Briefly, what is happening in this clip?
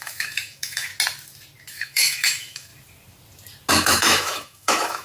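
Metal spoon scraping and tapping against a glass bowl and a metal kadhai as solid ghee is scooped out and pushed off into the pan.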